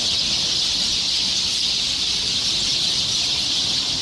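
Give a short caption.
A large flock of small birds chirping all at once in a dense, unbroken chorus as they settle to roost in the evening.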